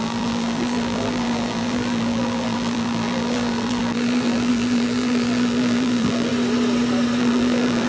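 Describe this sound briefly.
A machine running with a steady hum.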